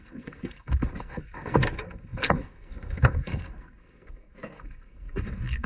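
Small wooden boat drifting, with water moving against the hull and a few sharp knocks on the boat about one, one and a half, two and three seconds in.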